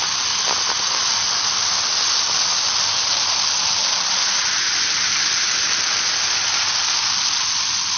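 Champagne fizzing: a steady, high hiss of bubbles.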